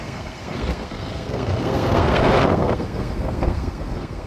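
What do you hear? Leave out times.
Wind rumbling on the microphone.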